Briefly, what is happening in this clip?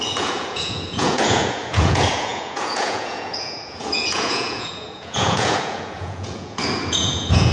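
Squash rally.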